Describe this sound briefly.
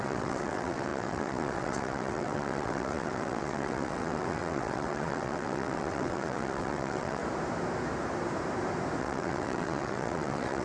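Steady cabin noise of a Boeing 747-400 in cruise at about 11,300 m: an unchanging rush of airflow and engine noise as heard inside the upper-deck cabin, with a few faint clicks.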